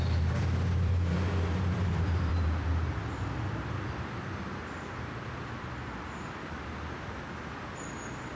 Isebek-Kanal, Kaiser-Friedrich-Ufer, Hamburg, Deutschland - canal ambience
Hamburg, Isebek-Kanal at Eimsbütteler Brücke, late morning in spring, ambience /w birds (Robin & others), waves of traffic from above, two paddlers
(Sony PCM D50, Primo EM272)